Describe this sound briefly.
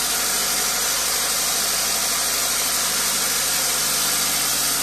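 Cummins 70 kVA diesel generator set running steadily at its governed 1500 rpm while carrying load, about 75 amps on each of its three phases.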